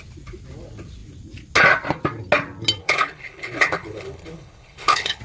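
Metal bar knocking and clinking against metal stands: a run of sharp clanks, the loudest about two seconds in, with lighter clinks after it.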